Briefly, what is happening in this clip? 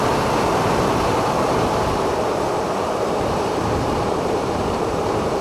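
Electric motor and pusher propeller of a 6S-powered Funjet model jet, heard on board in flight: a steady high whine over heavy wind rush.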